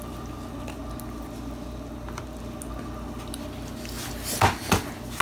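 A baby eating soft yellow fruit from her hands, with faint wet chewing and mouthing sounds. Near the end come three sharp, loud smacks in quick succession.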